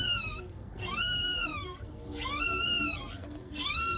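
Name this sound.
puppy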